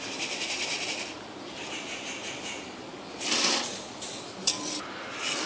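Hot coconut oil sizzling around frying maida rings, then the crisp rings tipped from a slotted ladle into a wire-mesh strainer with a short dry rattle about three and a half seconds in. A sharp metal tap of the ladle on the strainer follows, then another brief rattle. A crisp rattle like this is the sign that the rings are done.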